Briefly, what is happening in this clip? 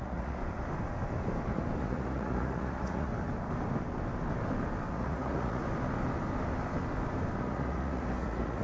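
Yamaha MT-15 motorcycle riding at speed: steady wind rush on the rider's camera microphone over the drone of its single-cylinder engine.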